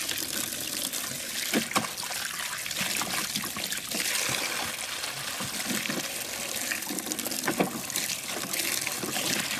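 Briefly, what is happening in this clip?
A stream of water pouring steadily over a plastic toy ambulance and splashing into a muddy puddle beneath it, with a couple of light knocks.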